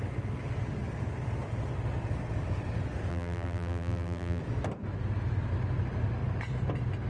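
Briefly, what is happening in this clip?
Built 383 stroker small-block Chevy V8 with headers and a stainless exhaust, idling steadily with a lumpy, uneven idle.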